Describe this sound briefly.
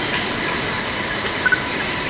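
Steady outdoor insect chorus, a continuous high drone.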